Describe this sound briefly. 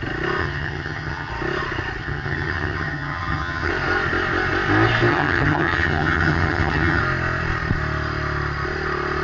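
Dirt bike engine on a trail ride, revving up in repeated throttle bursts and falling back in between. Rattles and knocks come from riding over the bumps.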